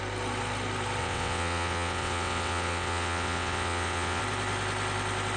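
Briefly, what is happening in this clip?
Diesel injection-pump test bench running steadily, its drive motor spinning the mounted injection pump with a constant hum and several steady tones.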